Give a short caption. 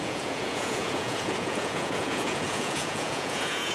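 Container freight train passing.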